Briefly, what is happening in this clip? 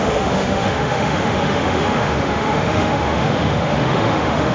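DE10 diesel-hydraulic locomotive's V12 diesel engine running loud and steady under power as it pulls away and draws past.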